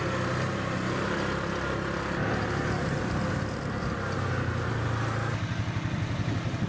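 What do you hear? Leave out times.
Side-by-side UTV's engine running as it drives over rough, grassy ground. The engine note shifts abruptly several times.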